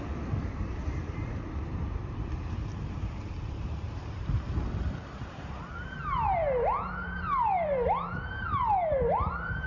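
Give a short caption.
Vehicle siren.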